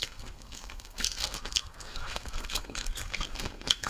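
Cooked crayfish shells cracking and snapping as they are pulled apart by hand, close to the microphone: a quick run of irregular crisp crackles.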